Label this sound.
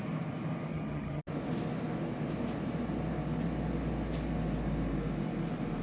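background hum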